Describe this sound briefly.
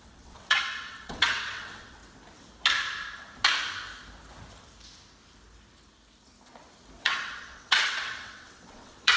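Wooden jo staffs clacking together in a partnered kata.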